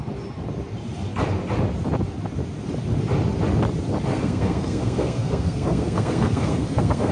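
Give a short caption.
Kobe City Subway 6000-series train running into the station, its wheels clicking and knocking over the rail joints.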